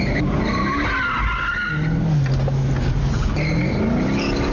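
Maserati Quattroporte's V8 engine revving up and down while the tyres squeal through tight turns, heard from inside the cabin. The engine pitch climbs again near the end.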